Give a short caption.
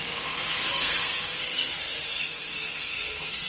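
Power tool grinding rust and dirt off a stripped motorcycle chassis: a loud, steady, rasping grind.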